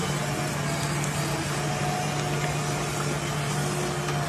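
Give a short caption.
Tigercat tracked forestry machine's diesel engine running steadily under load: an even low drone with a fainter wavering tone above it.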